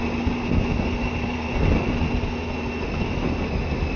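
Triumph Tiger 800 XRx's three-cylinder engine running steadily at low road speed, with wind and road noise, heard from on the moving motorcycle.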